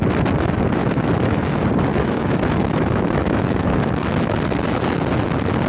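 Steady wind rush on the microphone and road noise from inside a moving car.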